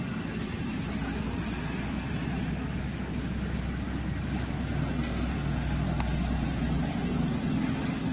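Steady road-traffic noise: an even hiss with a low rumble that swells from about two and a half to six and a half seconds in, as a vehicle passes.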